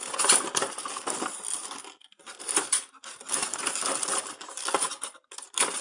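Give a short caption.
Clear plastic wrapping crinkling and rustling in the hands in irregular bursts, as a packaged toy part is unwrapped.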